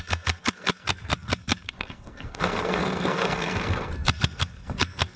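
Empire Axe Pro paintball marker firing rapid strings of sharp pops, about six a second, broken for about a second and a half in the middle by a steady rushing noise.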